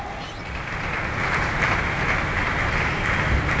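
Steady murmur of an arena crowd between points of a table tennis match, swelling about a second in.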